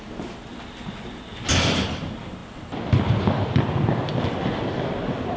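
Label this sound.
footsteps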